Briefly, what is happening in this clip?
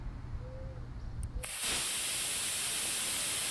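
Estes C model rocket motor static-fired on a thrust stand.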